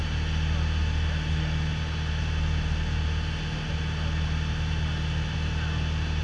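Piper PA-28 Warrior's four-cylinder Lycoming engine and propeller droning steadily in flight, heard inside the cockpit.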